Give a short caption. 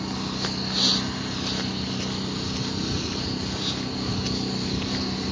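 Footsteps on an asphalt sidewalk over a steady low hum.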